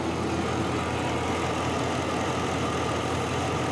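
The 4.8-litre V8 of a 2004 Chevrolet 1500 idling steadily, heard close up in the engine bay. A vacuum leak at the evaporative purge valve makes a sucking sound there, which the mechanic hears by ear but doubts the microphone picks up.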